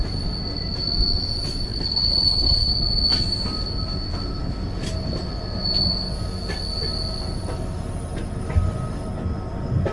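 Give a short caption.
Passenger train running, heard from aboard the coach.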